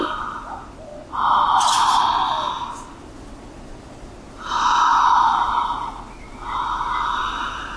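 A woman breathing deeply and audibly through the open mouth, four long breaths in a continuous in-and-out rhythm of connected breathwork.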